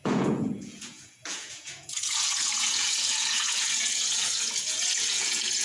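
A short loud knock just after the start, then about 2 s in a steady stream of water starts pouring from a jug onto mutton pieces in a pressure cooker and runs on.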